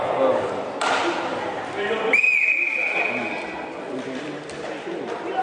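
Referee's whistle: one long, steady, high blast of about a second and a half, near the middle, signalling the wrestlers to resume. A single sharp knock comes a little earlier.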